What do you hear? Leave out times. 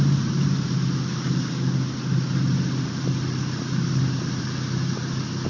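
Towboat's engine running steadily under way, a constant low drone, over the rushing water of the wake. A few brief, faint voices rise above it now and then.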